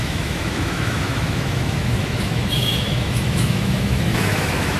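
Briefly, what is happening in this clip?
Steady low rumble of road traffic.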